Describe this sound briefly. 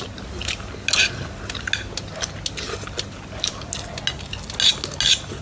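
Spoons clinking and scraping against bowls and a plate as people eat.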